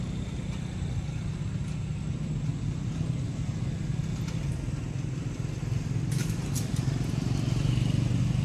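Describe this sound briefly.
Steady low hum of an engine running, even in level.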